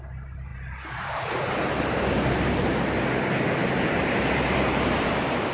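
Ocean surf breaking on a gravel beach: the wash of a wave swells up about a second in, holds, and falls away near the end.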